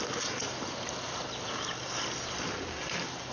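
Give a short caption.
Road bicycles passing close on a climb: scattered short clicks and ticks over a steady haze of outdoor noise.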